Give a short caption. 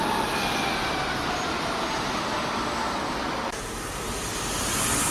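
Busy city-street traffic: double-decker buses and cars driving past, with engine notes rising and falling as they pull away.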